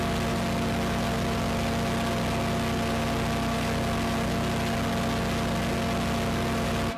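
The RMS Titanic's first-funnel ship's whistle blowing one long, steady blast: a chord of deep held tones over a hiss. It cuts off sharply near the end and echoes away.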